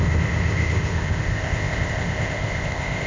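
Small vehicle engine running steadily on the move, with a steady high whine over its fast, even hum.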